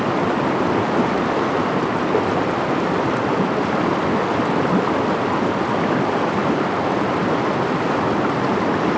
金崙溪, Liqiu, Jinfeng Township - In the river bed
stream sound, In the river bed
Zoom H2n MS+XY
Taitung County, Jinfeng Township, 金崙林道, 1 April 2018